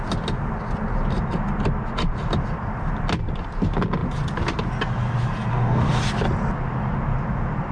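Clicks and plastic knocks as the center console's plastic side trim panel is worked loose and pulled off, its metal retaining clips letting go, with a short scraping rush about six seconds in. A steady low rumble runs underneath.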